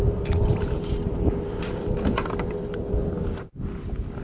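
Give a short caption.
Wind rumbling on the microphone over a steady motor hum from a boat.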